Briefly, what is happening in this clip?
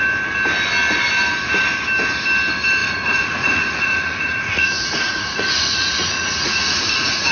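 Freight train cars rolling past at a grade crossing: a steady rumble and clatter of steel wheels on the rails, with a continuous high-pitched wheel squeal over it.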